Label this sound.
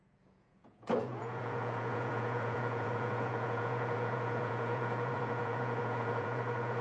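lathe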